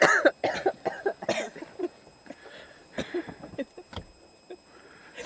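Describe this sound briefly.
A young woman's short vocal bursts, coughs and laughter, in a car seat.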